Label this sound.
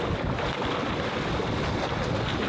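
wind and waves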